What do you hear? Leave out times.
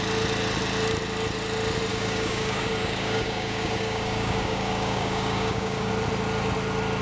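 A small engine running steadily at a constant speed, a droning hum that holds one pitch.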